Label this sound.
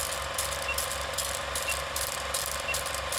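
film projector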